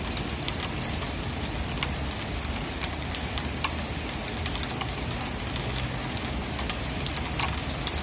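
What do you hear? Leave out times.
Steady rain falling, with a dense patter of drops hitting a surface.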